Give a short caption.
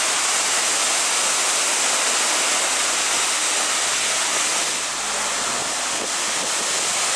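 Ocean surf breaking and washing up a dark pebble shore: a steady rush that swells and eases, with wind buffeting the microphone.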